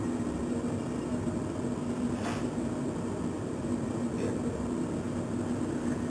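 A steady low hum of background noise, with a faint click about two seconds in and another about four seconds in.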